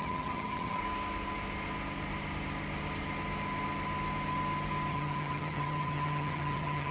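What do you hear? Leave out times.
Steady diesel engine hum from idling city buses and an approaching commuter train.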